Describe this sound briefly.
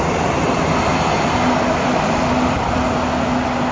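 Articulated Stadtbahn tram running past on street track: a steady rolling rumble of wheels on rail that swells as it comes close and eases as it draws away.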